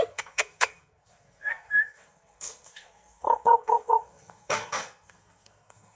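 Puppy yapping in quick, rapidly pulsed high-pitched yips: one burst right at the start and a run of about five about three and a half seconds in, with a few sharp clicks in between.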